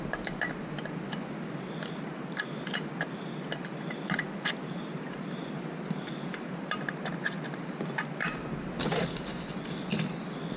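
Scattered light clicks and taps of small metal chainsaw parts and pliers being handled while the chain brake lever is fitted on its pin on a Farmertec MS440 crankcase, the sharpest click about eight seconds in. A cricket chirps faintly about once every second and a half.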